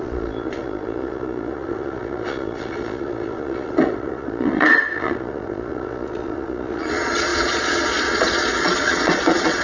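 Kitchen sink tap turned on about six and a half seconds in, water running steadily into the sink as hands are washed after handling raw chicken. Before it, a low steady hum and two sharp knocks, which are the loudest sounds; a few light clatters come near the end.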